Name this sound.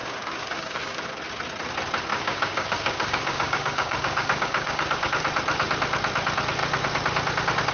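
tractor engine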